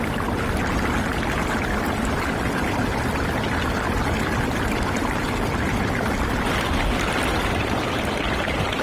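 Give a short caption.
Small mountain stream running and trickling over rocks, a steady rush of water.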